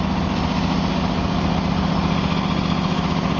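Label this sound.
diesel locomotive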